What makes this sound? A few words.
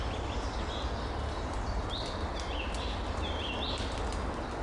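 birds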